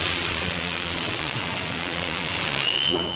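A loud, steady rushing noise, with a thin, high whistle-like tone lasting just under a second, about two and a half seconds in.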